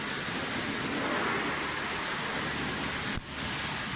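Steady rushing background hiss, with one sharp click about three and a half seconds in.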